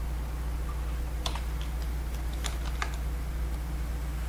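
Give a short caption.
Scattered light clicks and taps of a computer mouse and keyboard during desktop 3D-modelling work.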